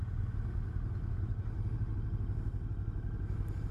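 Macbor Montana XR5's parallel-twin engine running at low revs as the motorcycle rolls slowly, a steady low rumble.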